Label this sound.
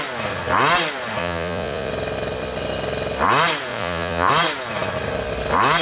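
two-stroke engine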